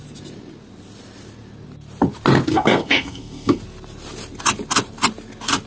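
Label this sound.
wood carving gouge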